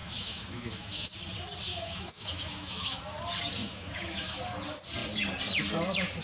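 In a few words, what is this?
bird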